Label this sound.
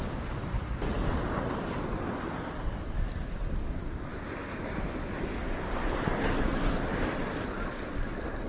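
wind and surf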